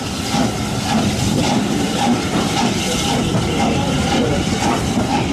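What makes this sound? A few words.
steam train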